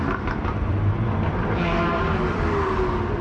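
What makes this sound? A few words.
race car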